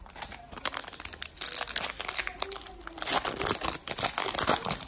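Plastic wrapper of a baseball card pack crinkling and tearing as the pack is torn open and the wrapper crumpled, a dense crackle that starts suddenly just after the start.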